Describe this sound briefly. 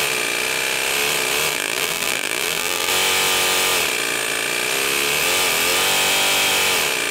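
Toyan miniature two-cylinder four-stroke model engine with a belt-driven centrifugal supercharger blowing through its carburettor.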